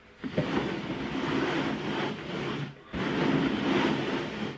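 Upturned plastic bowls sliding and scraping across a tabletop: two long rough scrapes, the second starting about three seconds in.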